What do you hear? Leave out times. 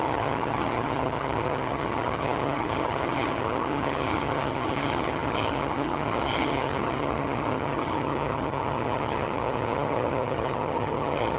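Hong Kong MTR M-Train heard from inside the passenger car while running in a tunnel: a steady rumble of wheels on rail.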